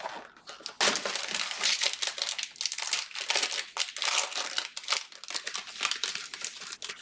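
A shiny foil trading-card pack wrapper being torn open and crinkled by hand: a dense, crackling rustle that starts about half a second in and goes on unbroken.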